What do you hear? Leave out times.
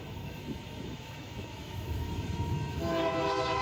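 Union Pacific diesel locomotive 6006 sounding its multi-tone air horn in several blasts.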